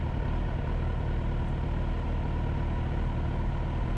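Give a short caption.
Vehicle engine idling steadily at a standstill, a constant low drone with a thin steady hum above it.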